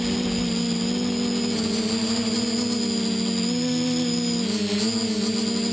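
Multirotor's SunnySky 2212 980 kV brushless motors spinning 10-inch propellers, humming steadily in a low hover. Their pitch dips briefly about three and a half seconds in and wavers about a second later.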